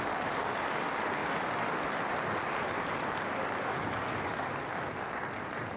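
Snooker audience applauding in a hall: a steady round of clapping that slowly tails off near the end.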